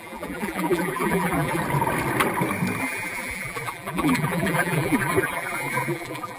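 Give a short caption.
Underwater sound of a scuba regulator.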